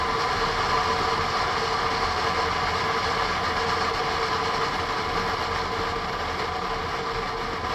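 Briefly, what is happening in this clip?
Honda NC750S parallel-twin motorcycle heard from on board while riding.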